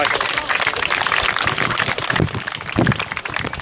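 A round of applause from a group of people clapping, with scattered voices, and two louder thumps near the end.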